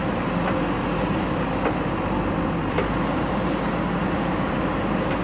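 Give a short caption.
JCB backhoe loader's diesel engine running at working revs while the backhoe digs and loads soil, with a few brief knocks.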